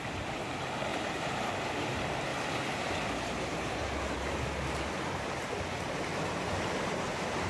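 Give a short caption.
Small sea waves washing among shoreline rocks, a steady wash of water.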